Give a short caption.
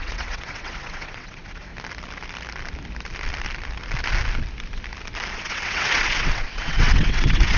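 Commuter electric train approaching slowly along the platform under a speed restriction for track work.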